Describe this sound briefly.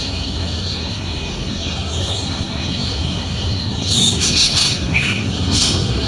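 Assorted birds chirping and calling.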